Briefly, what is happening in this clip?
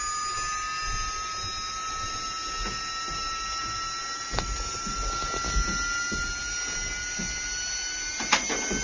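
SH20N and SH37L nail-drill micromotor handpieces running in after a bearing replacement: a steady high whine whose pitch slowly rises as the supply voltage is turned up.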